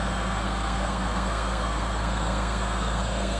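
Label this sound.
crane truck engine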